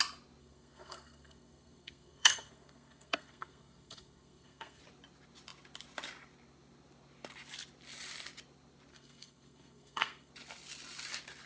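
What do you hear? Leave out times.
Metal spoon and fork clinking and scraping against ceramic bowls and plates while eating rice and vegetable soup: a dozen or so separate sharp clinks.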